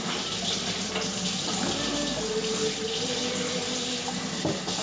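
Kitchen tap running steadily into the sink while hands are washed under it. A short sharp click near the end.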